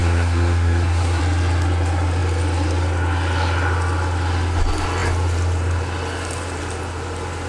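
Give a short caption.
Case IH Quadtrac tractor running steadily as it pulls a SeedMaster air drill, a heavy low rumble with a steady machine drone over it.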